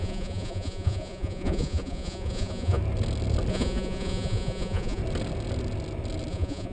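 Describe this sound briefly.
Steady low rumble of a vehicle rolling over the road, picked up by a camera mounted on it, with a few short rattles and knocks.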